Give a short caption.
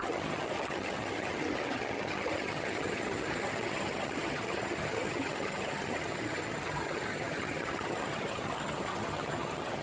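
Shallow rocky mountain stream rushing over stones in a steady wash of water, with a few brief sharp knocks.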